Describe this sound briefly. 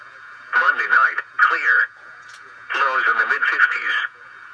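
Speech from a weather radio's loudspeaker: a National Weather Service broadcast voice talking in phrases with short pauses, thin and narrow-band.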